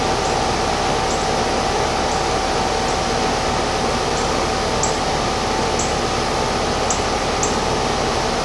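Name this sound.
machine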